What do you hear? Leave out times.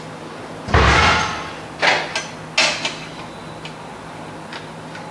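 Kitchen utensils clattering and clinking as a knife and a metal spatula are picked up.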